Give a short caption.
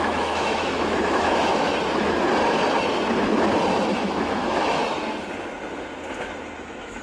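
Passenger coaches of a locomotive-hauled train rolling past close by, steady wheel-and-rail noise.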